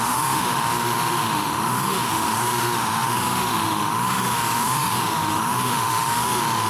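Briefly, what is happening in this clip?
Husqvarna 542RBS backpack brush cutter's 42cc two-stroke engine running at high speed.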